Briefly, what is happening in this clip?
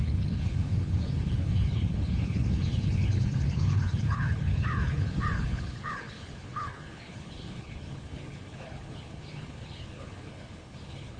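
Outdoor bird calls.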